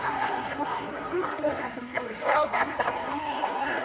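Crowd of marchers chattering, many voices overlapping at once with no single speaker standing out.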